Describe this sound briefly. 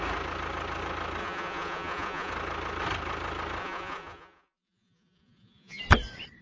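Steady engine-like running sound with a constant low hum, like a small diesel engine, heard while the miniature toy tractor drives.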